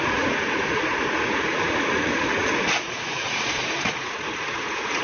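Steady rushing background noise, with two sharp clicks about three and four seconds in, the second the louder, as plastic-bagged garments are handled on the table.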